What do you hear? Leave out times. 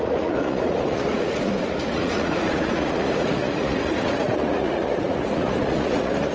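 Steel wheels of passenger coaches rolling past close by: a steady rumble with clickety-clack over the rail joints.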